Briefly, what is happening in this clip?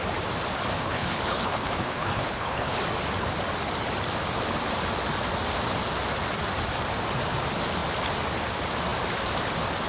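Shallow rocky creek running steadily: an even, continuous babble of water, with a few brief ticks standing out.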